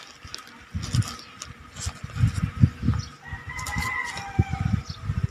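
Handling noise from unpacking a small plastic portable washing-machine unit: faint rustling of plastic wrapping with irregular bumps and clicks.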